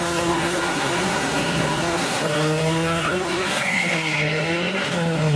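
A car doing a burnout before a drag run: the engine is held steady at high revs while the rear tyres spin and squeal. The squeal is loudest about three and a half seconds in.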